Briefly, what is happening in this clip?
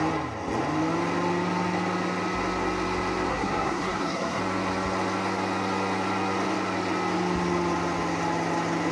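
Electric countertop blender blending strawberries and milk into a milkshake.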